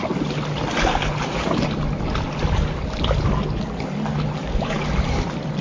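Small waves lapping and splashing against a rocky seawall, over a steady low rumble.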